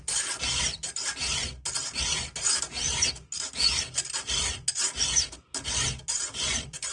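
Round chainsaw file rasping across the cutter of a Stihl saw chain in short, repeated push strokes, roughly two a second. The file is taking off damaged chrome and shaping a tooth that is not yet sharp.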